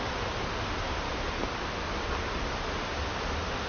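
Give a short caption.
Steady rushing of flowing water, an even unbroken noise with no change in level.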